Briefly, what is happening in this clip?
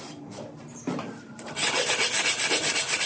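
Hand-held abrasive tool rubbed rapidly back and forth along a forged steel knife blade, a steady rasping.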